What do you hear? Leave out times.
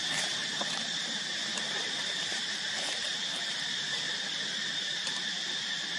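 Steady, high-pitched insect chorus droning without a break.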